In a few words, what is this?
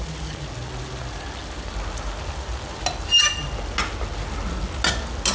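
wok stirring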